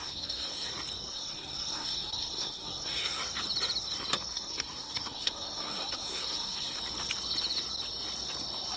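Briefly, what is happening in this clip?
Crickets chirring in a steady, high chorus, with close-up chewing and lip-smacking of people eating.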